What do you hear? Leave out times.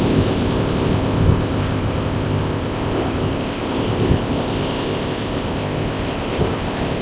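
Sea waves washing against a rocky shore, a steady rush of surf that swells and eases, with wind on the microphone.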